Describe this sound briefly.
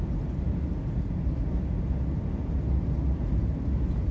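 Steady low rumble of engine and tyre noise inside a truck cab cruising at highway speed.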